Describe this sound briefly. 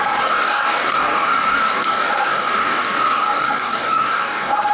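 Closing drone of a dark ambient instrumental track: long held low and high tones with scattered faint clicks.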